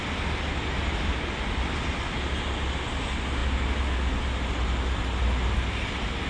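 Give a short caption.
Steady outdoor background noise, a constant hiss over a low rumble, with no distinct events.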